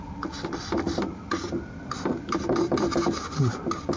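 A paintbrush working paint in a quick run of short, scratchy strokes, starting after a brief quiet moment.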